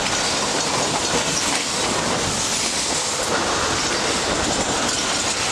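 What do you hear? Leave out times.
Double-stack intermodal container cars of a long freight train rolling past, a steady noise of steel wheels on the rails.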